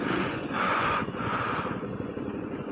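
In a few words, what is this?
breathing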